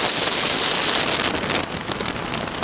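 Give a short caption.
Heavy wind buffeting on the microphone of a flexwing microlight trike in flight, easing and rising a few times, over the steady drone of its Rotax 912 engine.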